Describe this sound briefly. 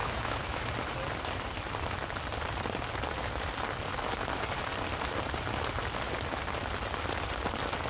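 Steady rain falling, with many individual drops ticking close by.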